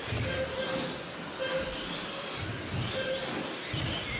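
1/10 scale electric short course RC trucks racing on astroturf: motors whining, rising and falling in pitch as the trucks accelerate, over a steady rumble of tyres, with a few low thumps.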